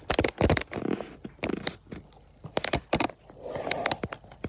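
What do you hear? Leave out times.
Close-up handling sounds at a table: scattered sharp clicks, taps and knocks, coming thicker in places.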